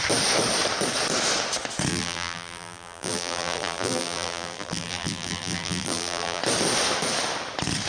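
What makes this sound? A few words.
fireworks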